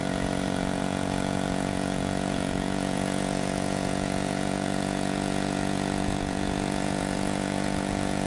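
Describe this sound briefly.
A Honda 50cc four-stroke engine on a motorized bicycle running at a steady pitch under way, with road and wind noise behind it.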